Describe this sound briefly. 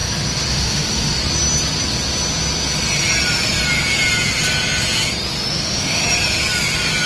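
Stick (manual arc) welding on a stainless steel tube: the electrode arc crackling and hissing, with a high whine rising and falling again and again.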